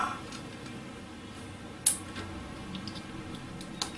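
Small clicks from handling a 9 V battery and its snap connector: one sharp click about two seconds in, a lighter one near the end as the connector is pressed onto the battery terminals.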